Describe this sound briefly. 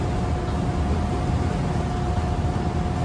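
Scania L94UB bus with a ZF automatic gearbox, heard from inside the saloon while cruising at steady speed. There is a constant engine and road rumble and an unbroken steady whine from the driveline.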